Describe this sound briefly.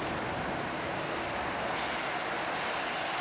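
New York City subway train running past a station platform: a loud, steady rumble of steel wheels on the rails that does not let up.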